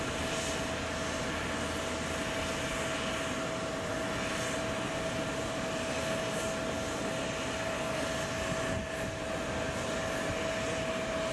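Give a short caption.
Jet aircraft noise on an airport apron.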